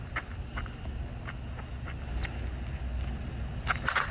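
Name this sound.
softball bat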